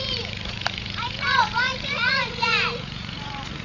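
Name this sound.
children's voices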